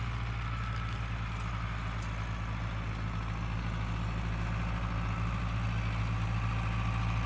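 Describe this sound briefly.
Diesel engine of a Case International 844XL tractor running steadily while it pulls a rotary hay rake.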